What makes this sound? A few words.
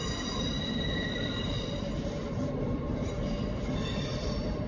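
train wheels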